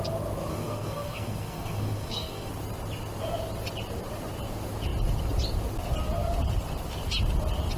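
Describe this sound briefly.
European goldfinches and other small songbirds making short, scattered chirps, over a steady low rumble of outdoor background noise. Lower calls repeat now and then in the background.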